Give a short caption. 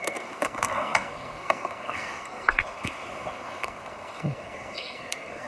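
Glass bottles and jars clinking and tapping as they are handled on a stone slab.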